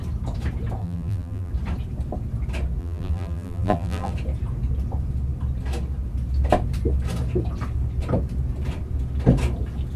Inside a yacht at northcote point